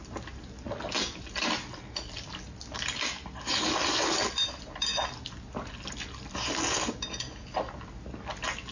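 Sauce-coated noodles being slurped and chewed close to the microphone: several long wet slurps a few seconds apart, with short sharp clicks and smacks between them.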